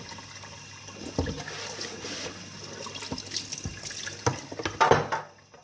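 Kitchen tap running into a sink as things are rinsed and handled, with a few knocks against the basin; the running water stops about five seconds in.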